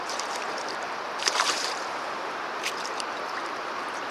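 A hooked mullet splashing and swirling at the water's surface close to the bank, with one louder splash about one and a half seconds in and a couple of light clicks near three seconds, over a steady hiss.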